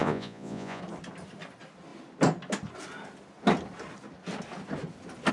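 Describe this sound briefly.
Irregular knocks, bumps and scraping from a Toro TimeMaster lawnmower being shuffled and manoeuvred in a cramped wooden shed, with boots scuffing on the floor.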